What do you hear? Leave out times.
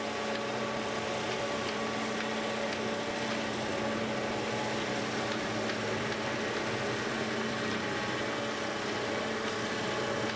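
Engine of a KMI Sea-Lift hydraulic boat trailer running steadily with a constant hum while it hauls a sailboat up the ramp.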